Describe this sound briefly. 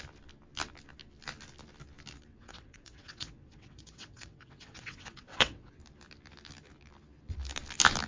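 Fingers tapping, scratching and handling a plastic-wrapped cardboard model kit package, making soft clicks and crinkles of the cellophane.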